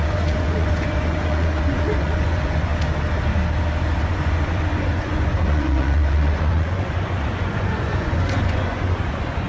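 Street traffic and a heavy vehicle engine running steadily, a low rumble that swells briefly about five and a half seconds in.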